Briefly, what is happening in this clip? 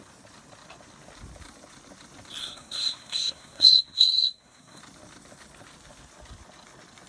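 Vintage tinplate toy steam engines running with a steady hiss of escaping steam.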